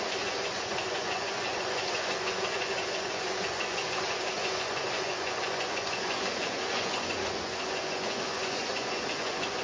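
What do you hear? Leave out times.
Robotic palletizer and its packaging-line conveyors running steadily, a constant mechanical hum over dense hiss.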